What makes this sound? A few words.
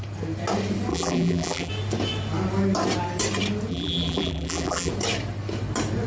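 spatula stirring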